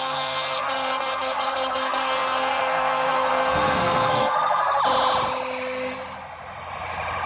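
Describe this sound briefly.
Fire truck sirens on an emergency response.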